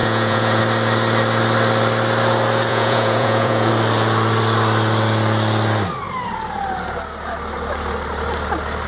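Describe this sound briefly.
Dodge pickup truck's engine held at high, steady revs during a long burnout, its rear tyres spinning on the pavement.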